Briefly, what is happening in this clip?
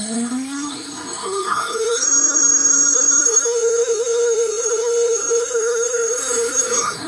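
MAD Racer 2306-2400KV brushless motor, spinning with no propeller on a thrust stand, whining upward in pitch as its ESC ramps the throttle.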